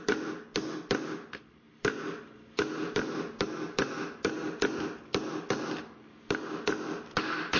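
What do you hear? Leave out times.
Hammer striking the outer race of a steel ball bearing, driving it into the bearing seat of an LG washing machine's plastic rear tub half.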